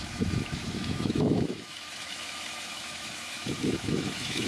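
Pieces of raw duck meat dropped by hand into hot oil in an aluminium pot, sizzling as they start to fry. A loud, irregular low rumble sits under it, strongest in the first two seconds and again near the end.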